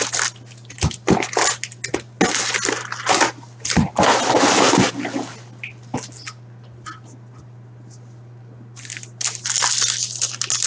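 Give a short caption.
Plastic wrapping and foil packs of Upper Deck hockey cards crinkling and tearing in the hands as a box is opened.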